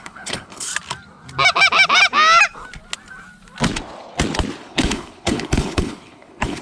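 Canada geese honking, a short cluster of calls about one and a half seconds in, then a rapid volley of about eight shotgun shots from several hunters firing at the geese over roughly three seconds.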